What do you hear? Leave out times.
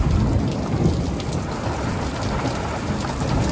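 Steady rain falling in a thunderstorm.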